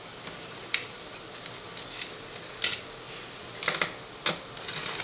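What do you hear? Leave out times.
Screwdriver working the screws out of a DVD drive's sheet-metal case: scattered sharp metal clicks and taps at irregular intervals.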